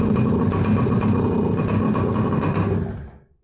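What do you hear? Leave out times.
Pocket bike's small two-stroke engine being pull-started: a few clicks of the recoil starter.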